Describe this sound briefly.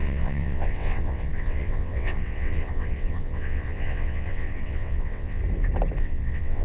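Hobie Cat 16 catamaran sailing fast: a loud, steady rush of wind and water past the hulls, with scattered short knocks.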